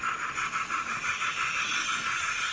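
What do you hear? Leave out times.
DCC sound chip in an OO gauge model steam locomotive, playing rapid, steady chuffing through its small onboard speaker. The sound is thin and tinny, with almost no bass.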